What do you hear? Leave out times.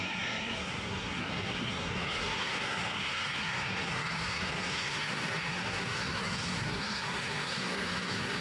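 Boeing 737's twin turbofan jet engines running as the airliner taxis close by, a steady loud jet noise.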